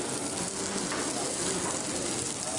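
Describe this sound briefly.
Two saffron milk cap mushroom caps sizzling steadily on a hot flat-top griddle, salted so they give up their water. Kitchen clatter sounds over it.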